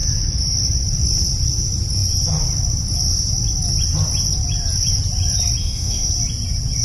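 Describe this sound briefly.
Steady, high-pitched insect chorus that pulses slightly.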